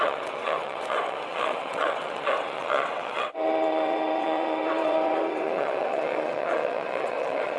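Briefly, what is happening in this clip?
Model trains running on the layout track with a steady rumble.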